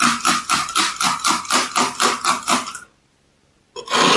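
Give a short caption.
Steel bayonet blade sharpened on a whetstone: a quick run of short rasping strokes.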